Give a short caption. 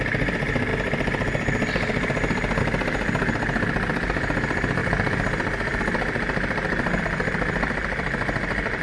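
Miniature flame-eater (vacuum) engine running steadily at speed, a fast, even mechanical chatter with a constant whir.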